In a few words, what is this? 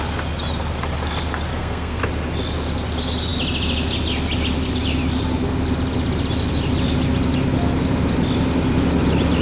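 birds, locomotive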